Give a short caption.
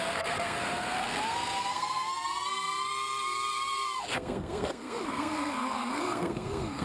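FT210 quadcopter's brushless motors and propellers whining, heard through the onboard camera with wind rushing past.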